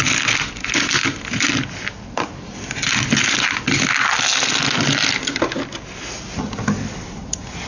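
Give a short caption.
Hands handling crinkling wrapping material.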